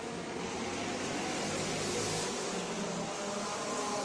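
Race cars lapping a dirt oval track, their engines a steady, dense drone heard from the grandstand, swelling briefly about two seconds in as the pack comes around.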